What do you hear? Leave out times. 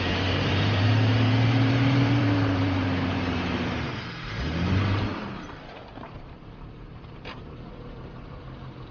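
Jeep Cherokee XJ engine idling steadily, with one sharp knock.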